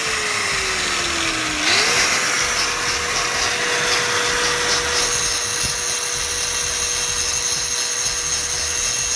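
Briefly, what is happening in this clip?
Angle grinder cutting through the steel shackle of a Master Lock combination padlock: a steady motor whine over a harsh grinding hiss.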